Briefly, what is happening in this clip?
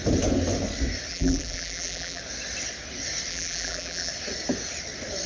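Sandwich tern flock giving harsh, grating calls over a steady background hiss.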